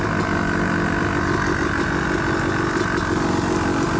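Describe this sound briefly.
A 250 cc two-stroke dirt bike engine under way, its pitch climbing and dropping again and again as the throttle is opened and closed and the gears change.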